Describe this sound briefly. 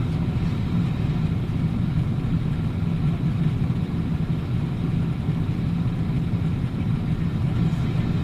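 Steady low drone of a Boeing 777-300ER's cabin in cruise flight: engine and airflow noise heard from a window seat.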